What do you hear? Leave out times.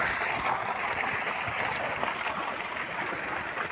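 Water gushing from a pipe outlet in a concrete tank wall and splashing into the tank below, a steady rushing sound.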